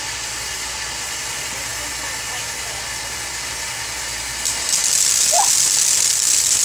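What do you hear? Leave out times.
Ground firework fountain spraying sparks with a steady hiss.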